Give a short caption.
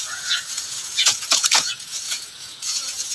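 Dry garlic stalks and straw rustling as they are handled, with many sharp snaps and clicks as stalks are cut or broken off the bulbs.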